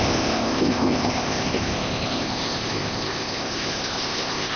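Steady hiss of splashing water from a jet fountain's spray falling back into a canal.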